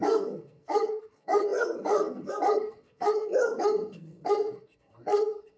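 A dog barking repeatedly, about a dozen barks in quick runs of two or three with short pauses between.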